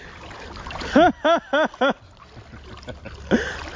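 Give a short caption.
Water splashing and sloshing around a large striped bass thrashing in shallow river water as it is held by hand.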